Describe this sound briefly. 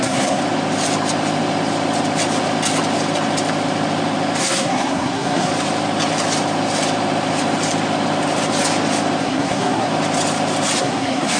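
Bobcat 331 mini excavator's diesel engine running steadily, with shovels and a broom scraping and knocking on broken asphalt.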